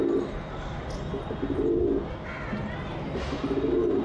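Domestic pigeons cooing: three low coos about two seconds apart.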